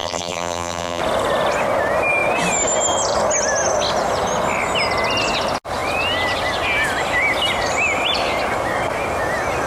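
Several songbirds singing, with repeated chirps, trills and short whistled glides, over a steady background hiss of open-air ambience. The sound drops out for an instant just past halfway.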